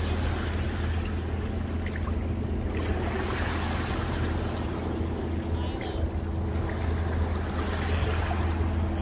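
Steady low engine drone of a boat out on the lake, with small waves lapping at a stone lakefront wall and some wind on the microphone.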